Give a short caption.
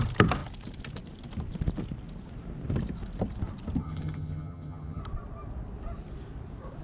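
Splashing and sharp knocks as a small bicuda (barracuda) is lifted from the water onto a kayak.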